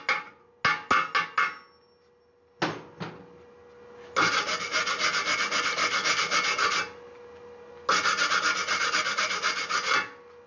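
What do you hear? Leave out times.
Steel wire brush scrubbing slag off a fresh stick-weld bead: quick rapid back-and-forth strokes, a few single strokes.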